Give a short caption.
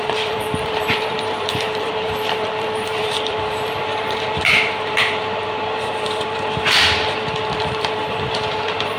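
A young parrot clambering over and nibbling a paper wall calendar and its rod: light clicks and paper rustles.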